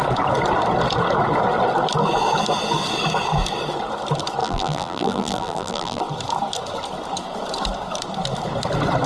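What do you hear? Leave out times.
Underwater sound of a scuba diver's regulator.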